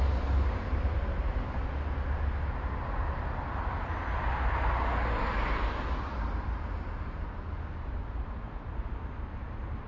essen, berne street, traffic
Another recording of the traffic at Berbe Street. Here traffic coming out if the tunnel meeting traffic coming from a second lane with interesting texture on the street surface.
Projekt - Klangpromenade Essen - topographic field recordings and social ambiences
Germany, 8 June, 21:58